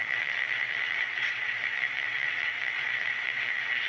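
Diesel locomotive sound playing from the ESU LokSound decoder in an HO-scale Intermountain F7 model: a steady idle hum under a constant hiss from the simulated auxiliaries, the air compressor and radiator fans having just been switched on.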